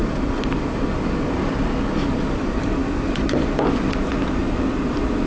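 Computer ATX power supply running, its cooling fan giving a steady hum. A few faint ticks come as multimeter probe tips touch the breakout board's terminals.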